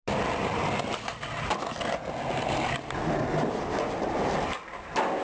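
Skateboard on concrete and a brick ledge: urethane wheels rolling and the board scraping along the ledge, cutting in abruptly after a short silence. A sharp clack comes about one and a half seconds in, and a louder clack near the end as the board lands back on the pavement.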